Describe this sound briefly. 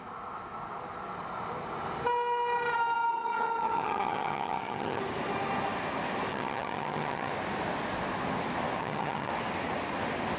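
A WAP-7 electric locomotive hauling the Rajdhani Express approaches at speed, its noise building.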